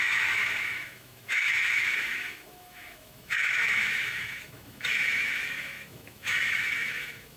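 Tissue rubbing over a vacuum cleaner motor's fan in repeated wiping strokes, a dry hissing stroke about every second and a half, each starting suddenly and fading, as the degreased impeller is cleaned.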